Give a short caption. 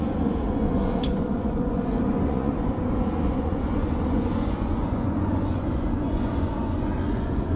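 Steady wind buffeting the microphone, an even low noise.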